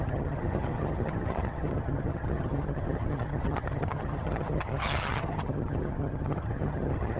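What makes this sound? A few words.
wind noise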